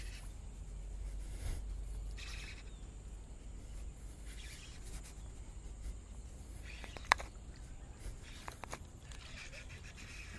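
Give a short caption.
Water sloshing and splashing at the surface by a small fishing boat.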